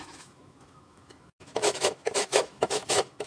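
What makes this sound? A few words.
knife chopping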